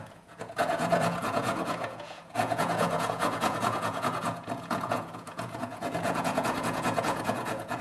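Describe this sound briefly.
Carrots being grated on a box grater's metal plate: fast, continuous rasping strokes that cut off suddenly.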